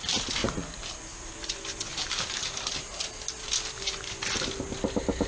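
Kitchen knife scoring slits into a raw white bass on aluminium foil and a plastic cutting board: small scrapes, taps and foil rustles, then near the end a quick run of rapid sawing strokes as the blade cuts through the skin.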